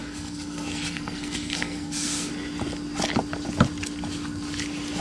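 Hands rubbing leather conditioner into a leather knife sheath: soft rubbing with a few small clicks and taps, over a steady low hum.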